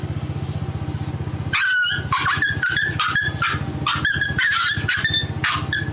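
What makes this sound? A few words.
animal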